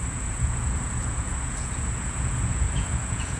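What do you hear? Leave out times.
Insects singing, a steady high-pitched drone that runs throughout.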